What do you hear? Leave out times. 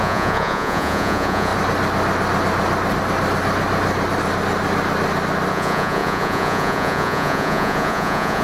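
Zetor 7245 tractor's four-cylinder diesel engine idling steadily and loudly.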